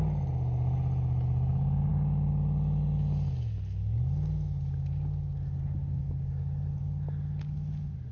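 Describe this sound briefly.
Dodge Ram 2500 Power Wagon's 6.4-litre HEMI V8 revving hard as the truck ploughs through deep snow: a few short revs.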